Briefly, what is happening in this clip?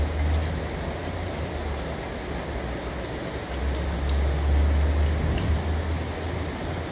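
Steady rain falling, an even hiss.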